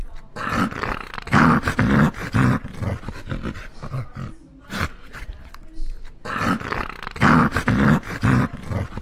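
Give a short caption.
English cocker spaniel snoring in its sleep.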